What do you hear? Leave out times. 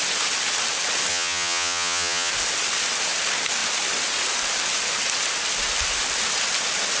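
Waterfall splashing steadily, a constant even hiss of falling water with water still running between the ice.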